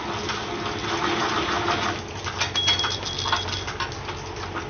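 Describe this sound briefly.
Steel brush-guard parts, nuts and washers clinking and scraping on a concrete floor as the guard is unbolted by hand.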